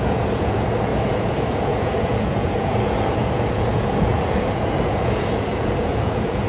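Electric train running on the rails: a steady low rumble with a faint hum and no sudden sounds.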